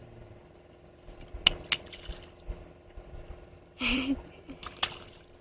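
Short splashes and sharp knocks from a large hooked fish thrashing at the surface beside a small wooden boat: two quick knocks, a louder rushing splash about four seconds in, then one more knock.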